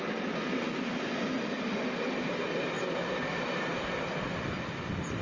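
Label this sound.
train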